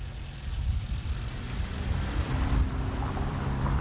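A saloon car driving past at low speed, its engine running at a steady low pitch and growing louder about two seconds in, over a low rumble of wind on the microphone.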